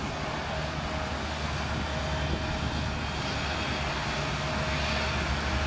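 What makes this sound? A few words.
jet engine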